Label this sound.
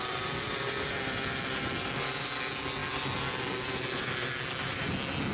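race car engine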